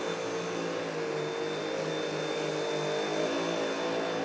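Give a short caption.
Dyson V7 Advanced cordless stick vacuum running with its motorised cleaner head on carpet: a steady high whine.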